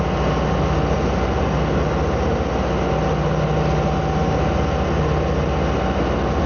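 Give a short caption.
Dive boat's engine running steadily underway, with wind and rushing water around the hull.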